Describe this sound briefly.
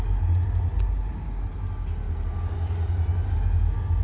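Alaska Railroad diesel locomotives of a moving cargo train, giving a steady deep rumble. A thin high whine slowly rises and falls above it.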